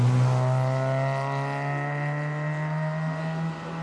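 Fiat Seicento rally car's engine pulling hard at high revs as it passes and drives away, its note climbing slowly in pitch. The note dips briefly near the end, then picks up again.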